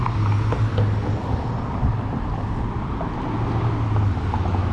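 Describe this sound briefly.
Street traffic: car engines and tyres going by on the road, with a steady low engine hum and slow swells as vehicles pass.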